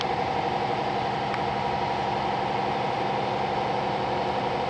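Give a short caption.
Steady hum of running shop machinery, with several steady tones held at one pitch throughout.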